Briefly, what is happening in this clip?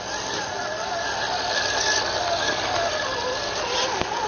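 Traxxas TRX-4 Sport RC crawler's electric motor and gears whining as it drives over snow and rock, the whine rising and falling in pitch.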